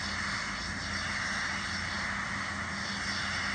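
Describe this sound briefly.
High-pressure water jet from a hydroblasting lance striking concrete: a loud, steady hiss that swells and eases as the lance sweeps across the surface, over a steady low hum.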